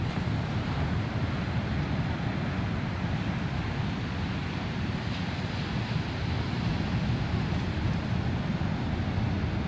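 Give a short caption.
Ocean surf breaking on a sandy beach: a steady wash of noise that swells and eases slowly, with wind rumbling on the microphone.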